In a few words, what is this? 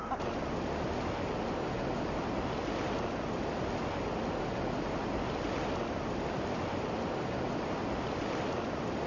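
rapids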